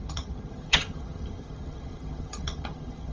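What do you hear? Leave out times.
Scattered clicks from a computer mouse and keyboard, about seven in all.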